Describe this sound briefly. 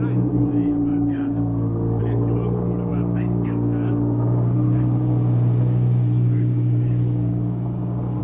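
Audi R8's V10 engine just after a cold start.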